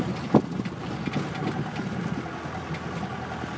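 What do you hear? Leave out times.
Wind buffeting a phone's microphone in irregular gusts, with a faint steady hum underneath.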